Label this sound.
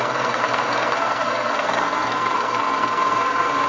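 metal lathe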